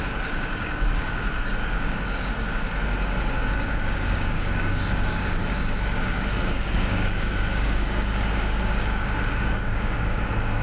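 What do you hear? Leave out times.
Motor vehicle driving on a highway.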